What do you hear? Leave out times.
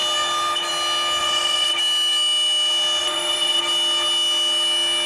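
CNC router spindle running at speed with a steady whine of several tones over the hiss of the cut, as a two-flute up-spiral bit routes parts out of a plywood sheet.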